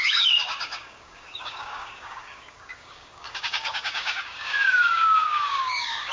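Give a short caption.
Several songbirds singing.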